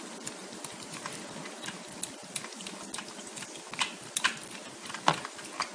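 Two kittens chewing and crunching dry cat kibble: faint, irregular crisp crunches, coming more often and louder in the second half.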